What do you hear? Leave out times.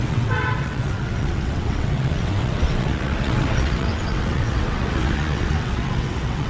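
Steady roadside traffic noise of passing motor vehicles.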